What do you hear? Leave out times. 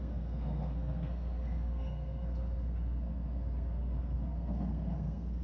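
A 500 Series Shinkansen heard from inside a carriage as it runs out of the station.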